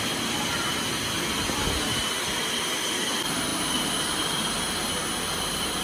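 Steady mechanical hum with a low rumble and a thin, constant high whine, which stops shortly before the end.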